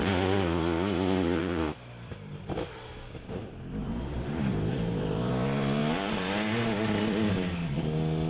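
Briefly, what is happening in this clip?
Sidecarcross outfit's motocross engine revving hard, its pitch climbing and falling over and over as the throttle is opened and closed through corners and gear changes, with a few short drops in level.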